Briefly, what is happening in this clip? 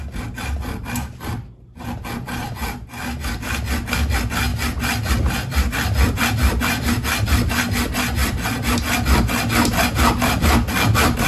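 Hand hacksaw cutting through a metal bar in steady back-and-forth strokes, stopping briefly several times.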